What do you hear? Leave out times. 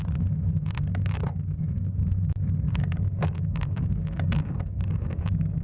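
Wind rumbling on a bicycle-mounted camera's microphone while riding, with tyre noise on damp pavement and frequent sharp clicks and rattles throughout.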